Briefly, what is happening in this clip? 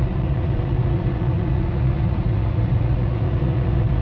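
John Deere 6215R tractor's six-cylinder diesel engine running at a steady speed, an even drone with no changes in pitch.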